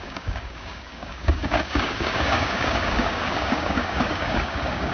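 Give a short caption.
Rockslide set loose by an excavator on a steep slope: rocks and boulders knocking and clattering as they fall.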